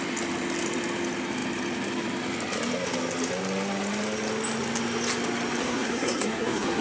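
Recorded engine sound of a real Tiger I tank's V12, used as the custom mp3 engine sound of a 1:16 RC Tiger I. A steady running note that drops in pitch about two and a half seconds in and then slowly climbs again, with scattered sharp clicks.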